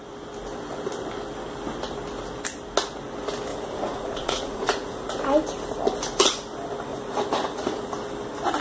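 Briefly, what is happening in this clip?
A cardboard toy-kit box being opened by hand: scattered clicks, taps and scrapes of cardboard and plastic packaging.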